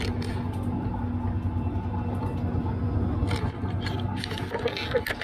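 Steady hum and rumble of a blacksmith's forge fire, with scattered light metallic clinks and knocks in the second half.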